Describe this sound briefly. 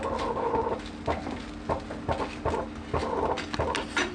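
Metal spatula scraping and tapping on a dosa tawa as a dosa is folded over.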